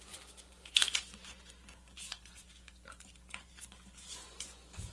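Sheet of paper being folded over and creased by hand: a sharp crinkle about a second in, then faint rustling and scratching, with a soft thump and more rustles near the end.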